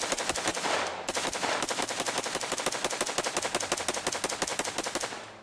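AR-15 rifle with a 14.5-inch mid-length barrel fired as fast as the trigger allows in a mag dump, about seven or eight shots a second, with a short pause about half a second in. The string stops about five seconds in, leaving a fading echo.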